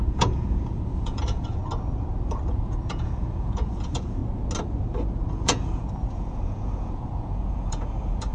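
Socket ratchet clicking in scattered, irregular ticks as a rear brake caliper bracket bolt is worked loose, with one sharper click about five and a half seconds in, over a steady low background rumble.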